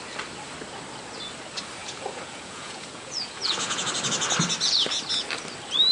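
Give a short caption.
Wild birds chirping, with many short rising and falling calls in quick succession.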